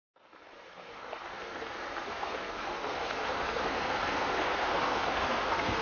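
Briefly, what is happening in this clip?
Steady rush of running, splashing water, as from pool bubblers and a spillover.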